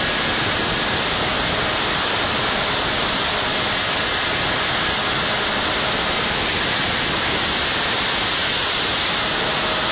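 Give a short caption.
Propane-fuelled valveless pulsejet engine running at low throttle.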